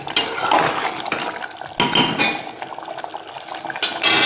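A metal ladle stirring mutton curry in a pressure cooker pot, scraping and clinking against the metal sides, with sharp knocks about two seconds in. A louder clatter of metal comes near the end.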